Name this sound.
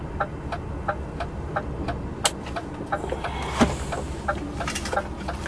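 truck engine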